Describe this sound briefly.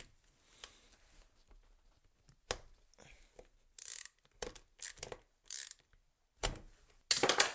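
Sharp metallic knocks and clicks of hand tools working a stuck screw on the aluminium crankcase of a small pit bike engine, a dozen or more irregular strikes.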